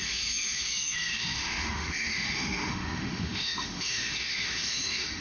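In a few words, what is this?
freight train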